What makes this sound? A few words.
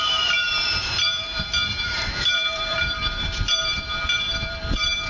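steam locomotive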